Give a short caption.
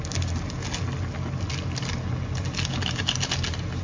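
Water boiling and bubbling around instant ramen noodles in an aluminium mess tin over a steady low hum, while plastic seasoning sachets are crinkled, torn open and their flakes and soup powder shaken in.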